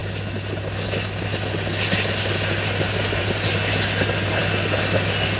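SUGON 8610DX hot air rework gun blowing steadily on a small shorted capacitor to desolder it from a laptop motherboard, over a constant low hum.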